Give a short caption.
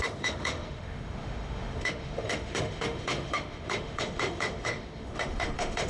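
Hydraulic breaker on a Cat excavator hammering reinforced bridge concrete.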